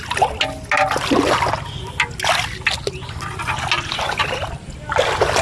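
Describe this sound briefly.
Shallow water trickling and splashing in irregular bursts as a fishing net is lifted and fish are picked out of it into a plastic basin.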